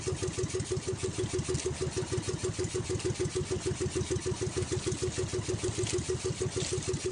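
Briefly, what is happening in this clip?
Small engine of an outrigger fishing boat running steadily at low speed, a fast, even putter.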